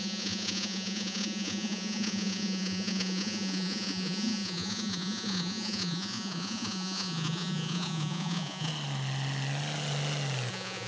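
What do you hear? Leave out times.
Pulling truck's engine at full throttle.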